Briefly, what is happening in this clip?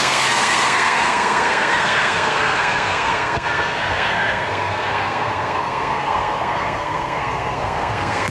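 Road traffic passing on a highway, several vehicles each swelling up and fading away, over a steady low hum.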